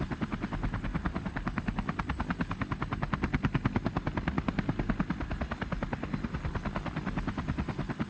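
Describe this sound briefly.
A plastic push-along toy helicopter is rolled across a concrete floor, and its geared rotor spins, giving a rapid, steady clatter of evenly spaced clicks.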